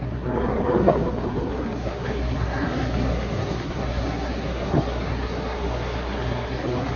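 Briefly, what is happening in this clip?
Steady drone of a tour boat's engine under a wash of rushing water and wind on the microphone.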